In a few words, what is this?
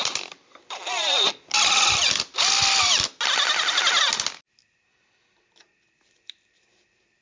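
cordless driver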